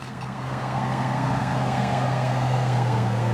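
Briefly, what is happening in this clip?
A road vehicle driving past.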